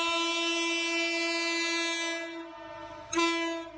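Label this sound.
train horn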